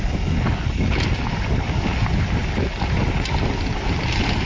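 Wind buffeting the action camera's microphone on a fast mountain-bike descent, over the rumble of a rigid mountain bike's tyres on dirt singletrack, with scattered clicks and rattles from gravel and the bike.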